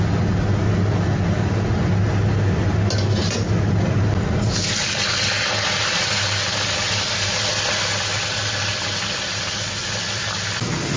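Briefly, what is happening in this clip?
A metal ladle scrapes and clinks against a wok as the food is dished out.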